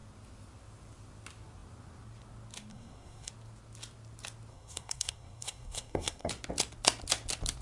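Adhesive dust removal sticker dabbed again and again onto a phone's glass screen, making sharp sticky taps and peels. The taps come a few at a time at first, then about four and a half seconds in they turn into a quick, louder run of several a second.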